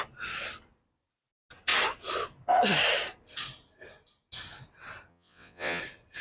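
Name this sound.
breathing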